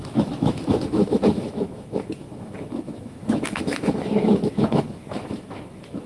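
Irregular rustling and scraping of hands working among dried pampas grass and flower stems, with a few sharp clicks about three and a half seconds in.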